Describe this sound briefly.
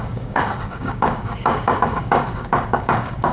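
Chalk writing on a blackboard.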